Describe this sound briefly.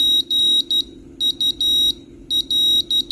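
Small buzzer driven by a Raspberry Pi Pico microcontroller, beeping out Morse code: a high-pitched tone keyed on and off in short and longer beeps, grouped, with pauses between the groups.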